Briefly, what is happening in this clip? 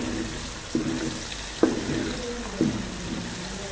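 A plastic spatula knocking and scraping against a metal kadai while fried eggs are flipped in hot oil: about eight short knocks, each with a brief ring, over a faint frying sizzle.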